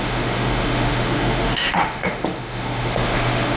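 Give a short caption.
A metal serving spoon and a china plate clinking as sauce is spooned onto the plate.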